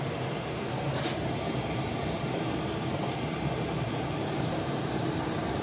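Diesel air heater of about 5 kW running at full output, a steady mechanical hum with a low drone. A short click about a second in.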